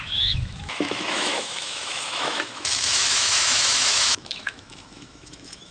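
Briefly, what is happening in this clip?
A run of cooking sounds. First, tap water pours into a bowl of mutton pieces being washed.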